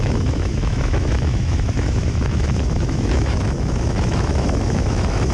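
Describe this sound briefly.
Loud, steady wind rush buffeting the microphone of a rider on a Kawasaki Ninja 300 at highway speed, with the motorcycle running underneath.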